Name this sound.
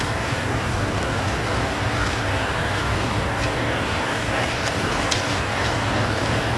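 barge engine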